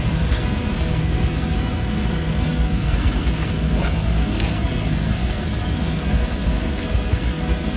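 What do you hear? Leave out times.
Cabin noise inside a Boeing 737-700 taxiing after landing: a steady low rumble from the wheels and airframe, with the CFM56 jet engines running under it as a faint steady whine.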